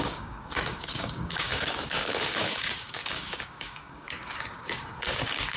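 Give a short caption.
Thin clear plastic wrapper crinkled, squeezed and twisted between the fingers.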